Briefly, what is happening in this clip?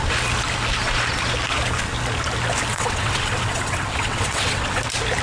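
Shallow creek trickling and flowing steadily, with scattered light snaps and ticks from a small freshly lit dry-grass and twig fire.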